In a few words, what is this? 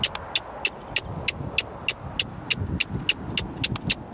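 tongue click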